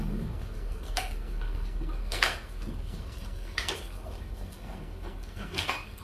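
Welsh corgi chewing and tearing at a chunk of raw meat: scattered wet, crunchy bites and tugs, a few louder ones about two and a half seconds in and again near the end.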